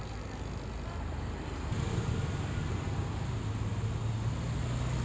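Street traffic ambience with motorbike engines running, an engine hum growing stronger about two seconds in. The sound drops out briefly near the end.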